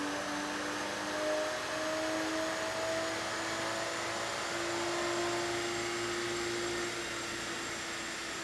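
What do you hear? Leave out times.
Toyota Supra's BMW-sourced turbocharged inline-six pulling under load on a chassis dyno.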